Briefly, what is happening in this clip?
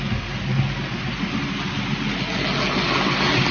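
OO gauge model oil tanker wagons rolling past close by.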